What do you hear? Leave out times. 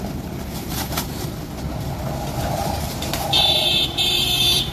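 Road traffic running steadily.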